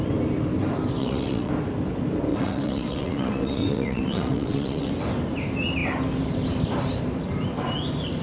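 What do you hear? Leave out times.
Outdoor garden ambience: scattered short bird chirps, some sliding down in pitch, over a steady high-pitched whine.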